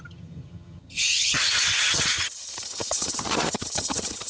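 Compressed-air blow gun blasting cleaning solvent out of a starter motor's end cover and bushing. It starts suddenly about half a second in with a loud hiss, which turns rougher and crackly as the liquid sprays off the part.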